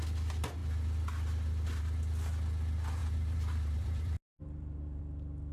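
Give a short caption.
Kawasaki Mule Pro-FXT side-by-side's engine running steadily as it drives along a snowy trail, a low drone.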